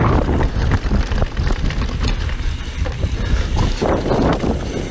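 Wind buffeting a bike-mounted camera's microphone while a downhill mountain bike runs fast down a dirt trail, with tyre and trail noise surging near the start and about four seconds in.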